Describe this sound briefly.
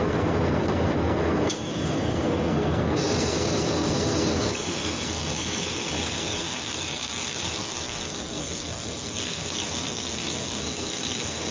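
TIG welding arc on an aluminium panhead cylinder head.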